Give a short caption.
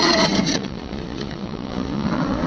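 1/10-scale RC crawler's electric motor and gears running steadily as it drives the trail.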